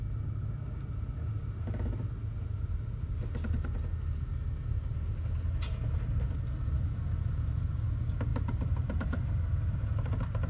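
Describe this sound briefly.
Off-road truck engine running steadily with a low rumble.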